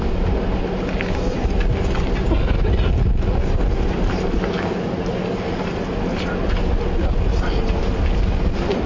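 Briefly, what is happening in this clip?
Steady low rumble of wind on an outdoor microphone, with faint voices murmuring underneath.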